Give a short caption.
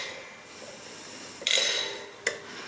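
Number wheels of a 1947 Högfors mechanical adding machine being pulled down by finger to enter digits.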